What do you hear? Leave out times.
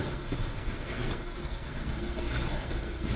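A spatula stirring thick cake batter in a bowl: soft, irregular scraping and scattered light taps against the bowl.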